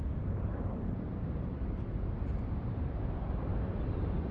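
Steady low jet-engine rumble of a UPS Airbus A300 freighter climbing out after takeoff.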